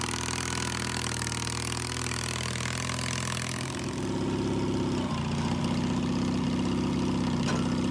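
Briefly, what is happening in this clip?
Allis-Chalmers garden pulling tractor's engine running hard through open stacks while towing a weighted pallet of concrete blocks, its speed dropping and rising again a couple of times.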